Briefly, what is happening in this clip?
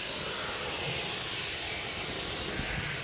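Narrow-gauge steam locomotive NM25 hissing loudly as steam blasts from its open cylinder cocks.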